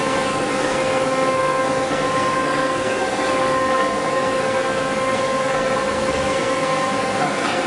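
Steady drone of a plastic pelletizing line's machinery running, a constant noise with steady whining tones held through it.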